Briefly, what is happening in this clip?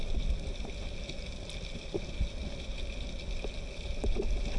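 Underwater sound picked up through an action camera's waterproof housing: a steady low rumble of moving water, with scattered clicks and knocks throughout.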